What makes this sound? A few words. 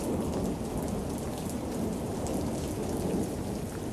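thunderstorm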